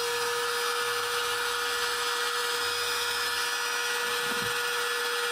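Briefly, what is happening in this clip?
Compact trim router running while its bit cuts a rabbet in plywood. The motor's pitch sags and wavers under the load of the cut.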